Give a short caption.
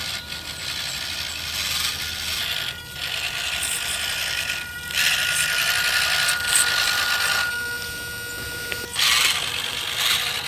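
Electric drivetrain of a 1/24-scale Losi Micro Trail Trekker RC crawler, its small motor and gears running with a high whine as it crawls over dirt.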